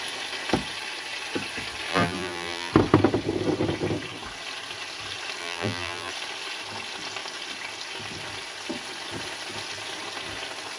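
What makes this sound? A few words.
frying fish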